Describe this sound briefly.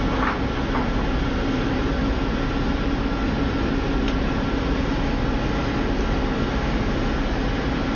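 Ship's machinery running with a steady drone and a constant low hum, with a few faint clanks now and then.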